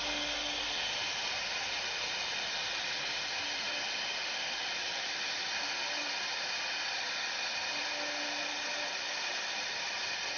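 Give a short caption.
CNC router's spindle running at high speed and cutting into a wood board: a steady, loud whine and rush of cutting noise, with short low hums now and then as the head moves.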